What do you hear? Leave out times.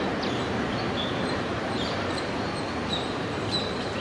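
A train running away into the distance, its steady rumble slowly fading, with birds chirping throughout.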